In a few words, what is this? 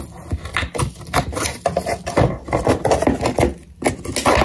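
knife scraping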